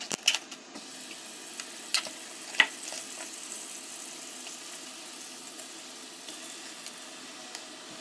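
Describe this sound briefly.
Kitchen tap running steadily into a stainless steel sink, with scattered knocks and clicks as produce and a knife are handled.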